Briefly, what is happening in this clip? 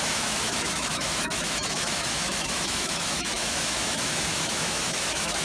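Rushing water.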